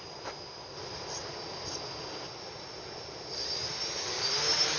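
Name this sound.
multicopter drone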